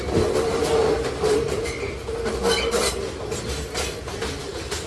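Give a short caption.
Kawasaki R211A subway car running along the track: steady rumbling running noise with rapid clickety-clack of wheels over rail joints.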